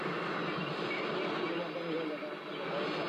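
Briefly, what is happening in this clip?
Shortwave AM broadcast of Rádio Nacional da Amazônia on 6180 kHz coming from a Toshiba RP-2000F receiver's loudspeaker: a faint voice half buried in heavy static hiss, the audio thin and cut off at the top like narrow AM reception.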